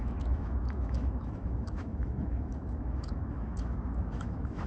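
Wind buffeting the microphone: a steady low rumble, with scattered sharp crackling clicks.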